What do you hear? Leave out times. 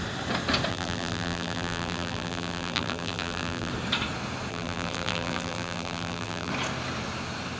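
Hitachi Zaxis hydraulic excavators' diesel engines running steadily.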